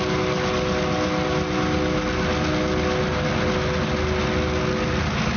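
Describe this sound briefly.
EMD MP15AC switcher locomotives' 12-cylinder diesel engines running as the units pass slowly at close range, a loud, steady heavy engine throb.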